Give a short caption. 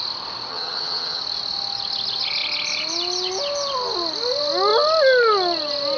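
Crickets chirring steadily and high.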